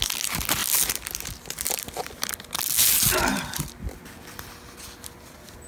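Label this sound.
plastic film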